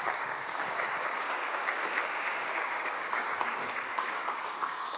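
Audience applauding, a dense, steady clapping that cuts off abruptly near the end.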